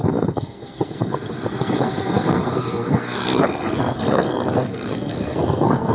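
Honda dirt bike engines running, briefly louder about three and a half seconds in.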